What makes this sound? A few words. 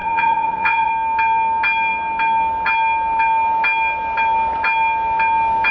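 crossing bell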